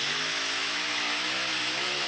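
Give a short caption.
Modified pulling tractor with several supercharged engines running at full throttle under load as it pulls the sled.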